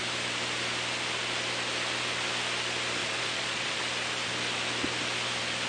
Highly Amplified Tape Machine Noise Floors (Morphagene-formatted)
This Reel contains 8 Splices of noise floor sounds captured from four tape machines playing back blank tape. These sounds were then heavily amplified, resulting in a variety of noise textures to be played back on the Morphagene. They include:
A Nagra 4.2, playing back tape at (1) 15ips, (2) 7.5ips and (3) 3.75ips as well as (4) at 3.75 through its internal speaker.
(5) A Panasonic RQ-194S playing back tape at 3.75ips
(6) A TEAC X-2000R playing back tape at 7.5ips
A Sony Walkman playing back tape at its (7) "Fast" and (8) "Slow" speeds.
Be sure to check out the other entries in our Noise Reel series:
Happy patching!